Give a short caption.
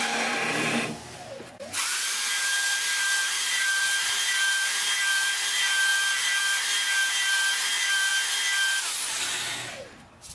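Wood lathe spinning a wooden bowl while a gouge cuts it, heard in several short cut-together clips. One clip carries a steady high whine and another a steady pitched hum.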